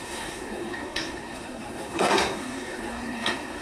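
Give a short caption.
Plastic casing of a Sharp split air-conditioner's indoor unit clicking and knocking as its cover is worked loose by hand.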